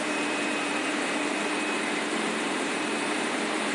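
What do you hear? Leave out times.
Machinery of a PVC cable extrusion line running: a steady mechanical hum and hiss with a few constant tones.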